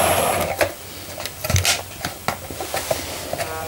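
A few faint clicks and taps from a hand handling a toy model train and its push-button controller, with one sharper click about two seconds in. A faint steady hum comes in near the end.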